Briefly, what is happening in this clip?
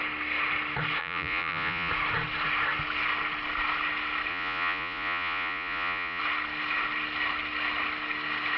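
Small motorboat running at speed on open sea: a steady engine hum under a constant rush of water and wind.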